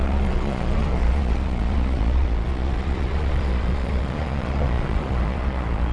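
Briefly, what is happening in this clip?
Road traffic on a city avenue: city buses and cars passing with a steady low engine and tyre rumble.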